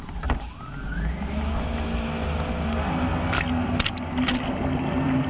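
Jet ski engine running at speed, mixed with wind and rushing spray on the handlebar-mounted camera; the engine note rises about half a second in, and a few sharp ticks of spray strike the camera near the end.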